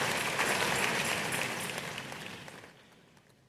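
Audience applause from a congregation, a dense patter of clapping that fades away over about three seconds, then the sound drops out to silence near the end.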